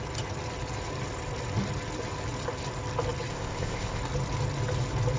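Potato curry gravy simmering in a frying pan on a gas burner: a steady, even hiss. There is a light click just after the start.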